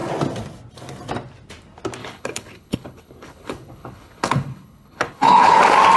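Handling of a metal tool-chest drawer and a hinged case: scattered light clicks and knocks. About five seconds in, loud applause starts suddenly and carries on.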